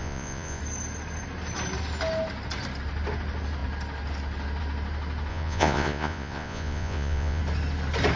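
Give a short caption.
Autocar ACX garbage truck with a Heil front-loader body and Curotto Can arm.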